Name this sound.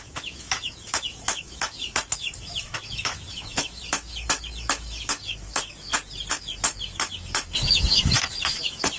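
hammer on anvil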